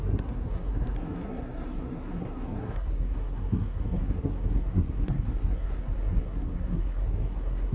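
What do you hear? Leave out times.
Waterside ambience on a busy harbour river: wind buffeting the microphone over a low rumble of boat engines and water.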